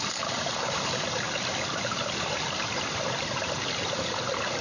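Shallow woodland stream trickling steadily over rocks, faint and even, with one brief click just after the start.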